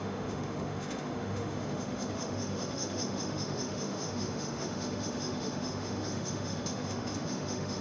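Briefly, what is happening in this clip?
Indian peacock pecking bird seed from a ceramic bowl.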